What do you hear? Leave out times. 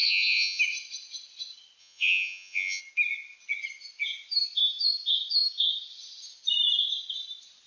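A small bird singing high chirping phrases that become a long fast run of repeated notes.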